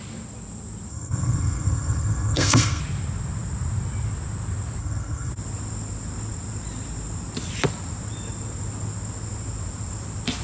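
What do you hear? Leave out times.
Bear X Intense crossbow bolts shot into a foam block target.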